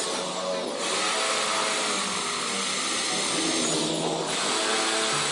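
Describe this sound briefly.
Handheld electric drill boring holes in a flat steel bar.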